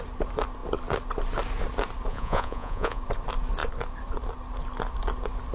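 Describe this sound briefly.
Close-miked bites into a chocolate-coated Magnum ice cream bar: the hard chocolate shell cracks and crunches in many sharp crackles, with chewing between bites.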